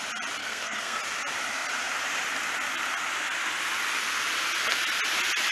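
Water cascading down the steps of a small concrete weir into a river pool: a steady rushing hiss that grows slowly louder.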